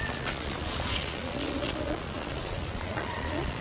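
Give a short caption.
Outdoor insect chorus, a steady high drone from crickets or similar insects.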